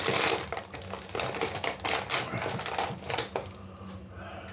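Hands rummaging through small fishing-tackle items, a quick run of sharp clicks and handling noise that dies down about three and a half seconds in.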